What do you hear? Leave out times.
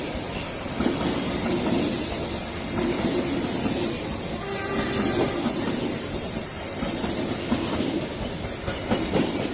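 A passenger train passing close at speed.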